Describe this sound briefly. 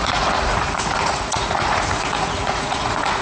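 Horses' iron-shod hooves clopping irregularly on cobblestones as the horses step about.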